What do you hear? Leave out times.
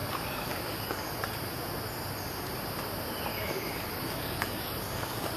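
Steady high-pitched chorus of insects, a continuous shrill drone with short repeating trills layered over it. A few faint ticks come through.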